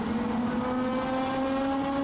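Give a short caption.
Nissan Skyline GT-R (BNR32) RB26DETT twin-turbo straight-six at full throttle through an Amuse R1 full-titanium exhaust on an equal-length REIMAX front pipe.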